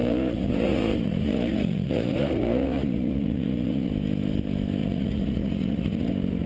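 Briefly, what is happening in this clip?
Motocross bike engine on board, revving hard and dropping off again and again as the bike accelerates, shifts and slows around the dirt track, its pitch sweeping up and down.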